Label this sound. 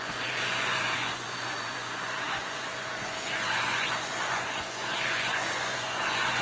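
vacuum cleaner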